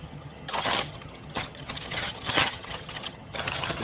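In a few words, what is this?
plastic bag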